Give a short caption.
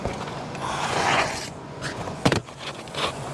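Pneumatic coil roofing nailer (Bostitch) firing nails through asphalt shingles, sharp shots mostly in quick pairs with long gaps. In between, shingles scrape as they are slid into place on the roof.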